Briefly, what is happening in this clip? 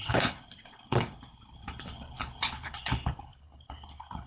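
Four sharp hammer blows on the magneto flywheel of a brushcutter's two-stroke engine, each leaving a short metallic ring, knocking the flywheel loose from the crankshaft taper so it is held only by its key. A few lighter knocks and clatter follow as the engine is handled on the bench.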